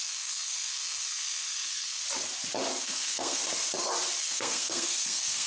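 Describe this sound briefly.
Diced vegetables and chicken sizzling in an aluminium wok.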